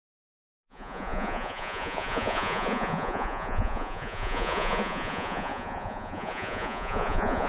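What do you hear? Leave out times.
Ocean surf.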